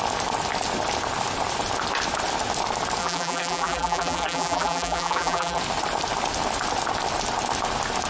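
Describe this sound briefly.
Pot of chilli bubbling on the stove: a steady simmering hiss with many small pops scattered throughout.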